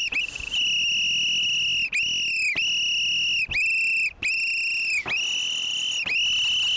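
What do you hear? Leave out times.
A long run of loud whistle blasts from different people blowing handheld whistles, one after another.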